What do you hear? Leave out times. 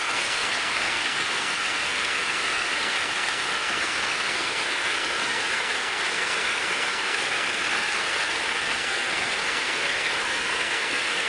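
Diamond core drill boring through a wall with a vacuum dust extractor attached: a loud, steady motor-and-cutting noise.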